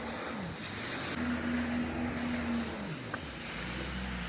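Jet ski engine running as it is ridden, its pitch dropping, climbing and holding for a second or so, then falling away about three seconds in and picking up again near the end as the throttle changes, over the rush of water spray from the hull.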